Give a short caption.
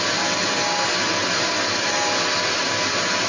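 Tormach 15L Slant Pro CNC lathe running with a steady whirring hiss as its spindle turns a small titanium spacer and the turning tool feeds in to cut the outside diameter, dry with no coolant.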